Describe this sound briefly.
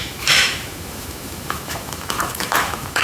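Small plastic toy containers handled and clicked open, with foam beads and sprinkles shaken out of them.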